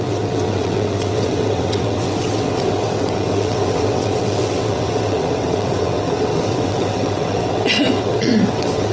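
Steady low electric hum of an industrial lockstitch sewing machine's motor left running with no stitching. Two short coughs come near the end.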